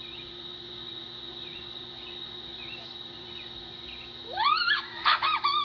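A person's loud, high-pitched yell that sweeps up in pitch about four and a half seconds in. Before it there is a steady background hum with a faint high whine and faint distant voices.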